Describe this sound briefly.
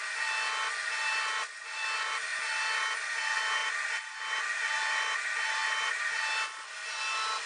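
A CNC bevel gear machine cutting the teeth of a spiral bevel gear: a steady, high-pitched scraping whine made of many held tones.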